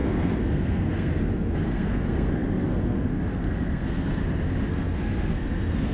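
New York City subway train running across the Manhattan Bridge, heard from inside the car: a steady, loud rumble of the train on the track with no letup.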